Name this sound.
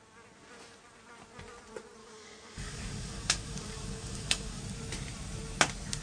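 campfire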